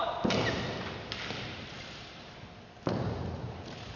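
Badminton rally: two sharp racket strikes on the shuttlecock, one just under half a second in and one about three seconds in. Between them come the thuds of players' footwork on the court mat, with short shoe squeaks after the first strike.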